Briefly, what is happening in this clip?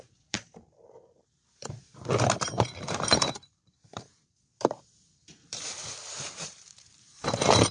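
Keys and small metal tools clinking and rattling as hands rummage through a pickup truck's door pocket, in irregular bursts with short pauses between.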